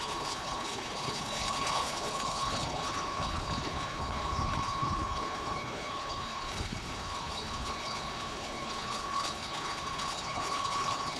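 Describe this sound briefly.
WORX corded electric leaf blower-vacuum running at full speed, a steady motor whine over the rush of air, vacuuming up fallen maple seeds.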